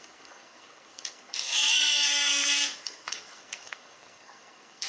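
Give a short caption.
Small electric rotor motors of a Silverlit Sky-Knight toy helicopter whirring in two short bursts.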